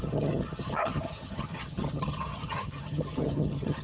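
Dogs playing rough, with one short, sharp bark about a second in.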